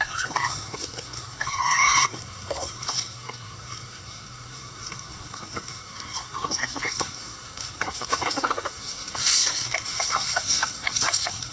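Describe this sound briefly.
Bantam chickens clucking and squawking.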